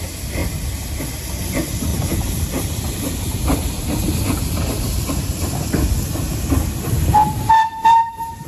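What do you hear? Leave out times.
Steam train of goods wagons rolling slowly past, wheels and buffers clanking over the rail joints and pointwork with a steady rumble.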